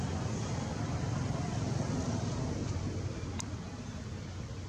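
Steady low rumbling noise that eases a little after about three seconds, with a single faint click near the end.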